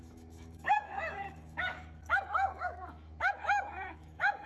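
A miniature schnauzer barking in quick, high-pitched volleys of two to four yaps, about once a second. This is reactive, fear-aggressive barking at another dog.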